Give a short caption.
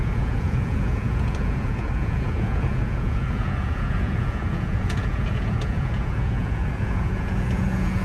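Steady in-cabin road noise and engine drone of a Dodge SRT car cruising at highway speed.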